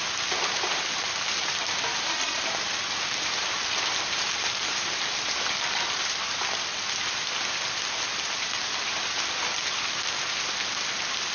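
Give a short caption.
Steady rain falling: an even hiss with many individual drops ticking through it, and a few louder drops standing out.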